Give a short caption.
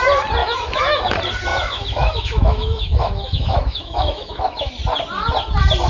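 A hen clucking and her chicks peeping: many short calls overlapping one another, over a low rumble.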